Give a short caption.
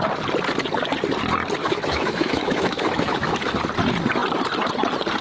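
Water splashing and trickling steadily, a dense run of many small splashes.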